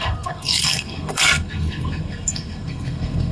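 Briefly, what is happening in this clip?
A metal spoon clinking and scraping against a small bowl while scooping crushed peanuts.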